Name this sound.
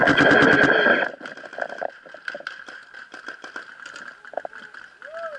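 paintball marker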